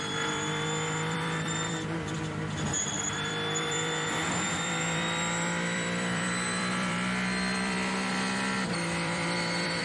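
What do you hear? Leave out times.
Ferrari 499P Hypercar's twin-turbo V6 heard from onboard, running hard at high revs while the car accelerates down a straight, its pitch climbing slowly.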